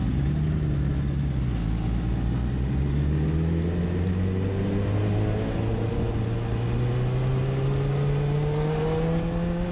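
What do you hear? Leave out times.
Kawasaki sportbike's inline-four engine heard on board while riding at moderate speed.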